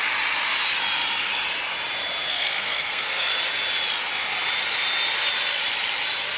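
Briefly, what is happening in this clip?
Handheld grinder with a stone-cutting disc grinding a concrete wall surface: a steady motor whine with grating from the disc, wearing down lumpy, honeycombed concrete to level it.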